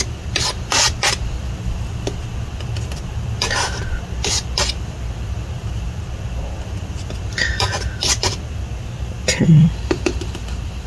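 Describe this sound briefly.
A plastic scraper scraping alcohol-softened battery adhesive off a laptop's aluminium case.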